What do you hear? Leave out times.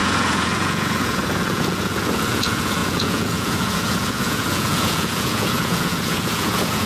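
Motorcycle engine running steadily while riding slowly over a wet, muddy and stony dirt trail, with the tyres crunching over the stones.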